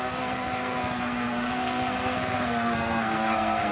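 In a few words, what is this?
RC boat motor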